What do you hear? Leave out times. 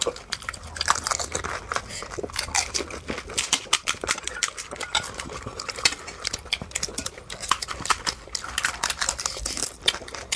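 Crisp panipuri (golgappa) shells crunching as they are cracked and bitten, with wet sounds of spiced water, played at double speed: a dense, rapid run of crackles and clicks.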